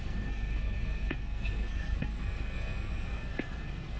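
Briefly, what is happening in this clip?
Honda car engine idling, heard from inside the cabin as a steady low rumble.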